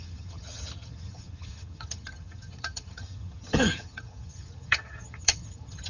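Chopsticks clicking and scraping against stainless steel pots and bowls as people eat, a sharp tick every second or so. A short voice-like sound falls in pitch about three and a half seconds in, over a steady low hum.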